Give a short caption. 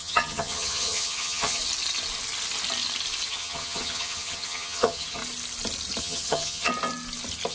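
Sliced onions frying in hot oil in an aluminium pot.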